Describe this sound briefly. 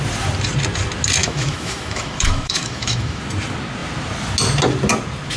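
Ratchet clicking as the lower coilover mounting bolt is run in by hand: a few scattered metal clicks.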